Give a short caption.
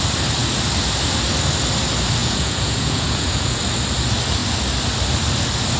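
Steady outdoor ambience ahead of a thunderstorm: wind through the trees, with a thin, steady high insect drone over it. No thunder is heard.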